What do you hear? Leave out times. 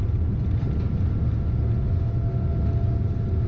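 Boeing 787-9's GEnx-1B turbofan engines running at taxi power: a steady rumble with a whine.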